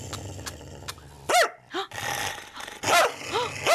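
Border collie growling low and steadily, then breaking into about five short, sharp snarling barks from about one and a half seconds in. It is a warning at someone who has come into her room.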